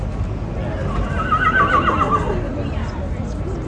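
A cavalry horse whinnying once: a loud, shrill, quavering call lasting about a second, starting a little over a second in.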